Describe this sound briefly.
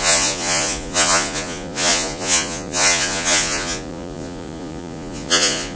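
Pots and a utensil clinking and scraping at the stovetop in a run of short clatters.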